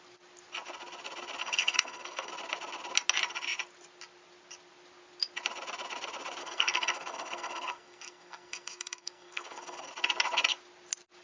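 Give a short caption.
Stone roller of a sil-nora grinding stone grinding mustard seeds, spices and onion into a paste on the flat stone slab.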